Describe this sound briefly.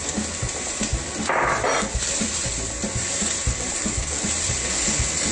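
Chopped onions sizzling in hot oil in a stainless steel pot as they are stirred with a silicone spatula: a steady frying hiss.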